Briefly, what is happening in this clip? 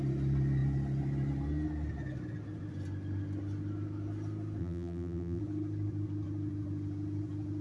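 Turbocharged Subaru EJ flat-four engine heard from inside the cabin while driving, a steady drone.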